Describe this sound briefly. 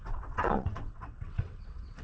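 Irregular knocks, clunks and scrapes as a window frame is pushed and worked into the opening cut for it in a motorhome's body.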